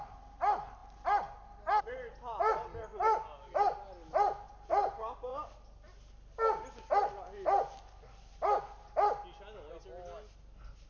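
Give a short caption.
Squirrel hunting dog barking treed, the sign that it is holding a squirrel up the tree.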